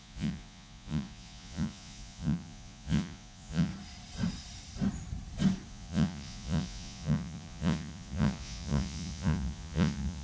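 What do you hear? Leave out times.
Black 5 (LMS Stanier Class 5 4-6-0) steam locomotive.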